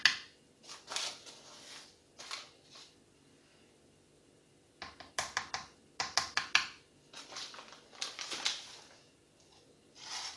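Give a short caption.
Stainless balloon whisk beating corn flour into a milky liquid in a nonstick saucepan.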